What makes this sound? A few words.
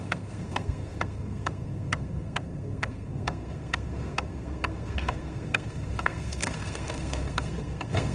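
clock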